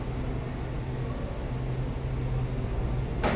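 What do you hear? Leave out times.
Taichung MRT Green Line train pulling into the station, its wheels and motors whining in several tones that swell and sink in pitch as it brakes to a stop.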